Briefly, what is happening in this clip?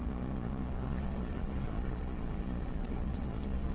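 Cirrus SR22's six-cylinder Continental piston engine being started.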